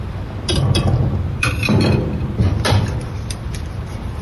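Whisk and chopsticks knocking against a stainless steel pot: a handful of sharp clicks and clinks, loudest a little under two seconds in.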